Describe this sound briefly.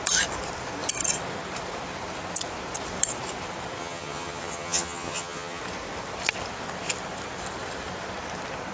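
Eating chowmein: a metal utensil clicking and scraping against a plate at irregular moments, with mouth sounds of noodles being eaten, over a steady background hiss.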